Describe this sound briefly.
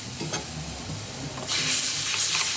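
Chicken curry sizzling in a steel balti pan while a metal spoon stirs and scrapes it, with sharp clicks of the spoon against the pan.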